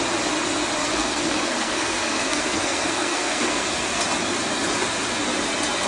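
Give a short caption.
Model diesel locomotives running on the layout's track: small electric motors whirring steadily, with wheels rolling on the rails.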